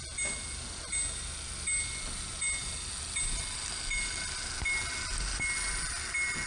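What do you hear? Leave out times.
HO scale model railroad sound.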